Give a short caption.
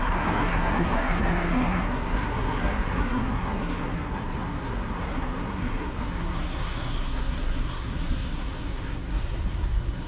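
Road traffic on a city street.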